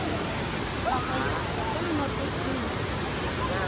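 Steady rush of a forest stream cascading over rocks below a waterfall, with faint voices of people in the background.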